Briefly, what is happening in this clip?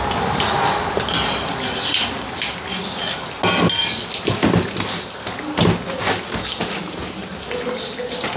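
Hot oil crackling and popping around slices of minced-pork-topped bread deep-frying in a wok.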